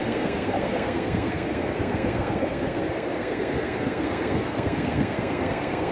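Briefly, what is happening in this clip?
Sea surf breaking and washing against a rock breakwater, a steady rushing noise with no let-up.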